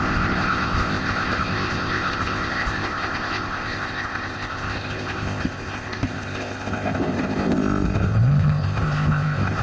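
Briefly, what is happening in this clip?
A motorized bicycle's small engine running steadily at riding speed, a continuous buzz.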